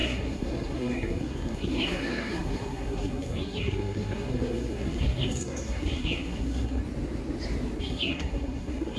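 Small birds chirping: short, high, falling chirps about once a second, over a steady low background rumble.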